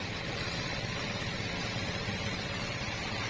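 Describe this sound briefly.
Large band sawmill running steadily while sawing Wadang timber, its blade and drive making a continuous machine drone.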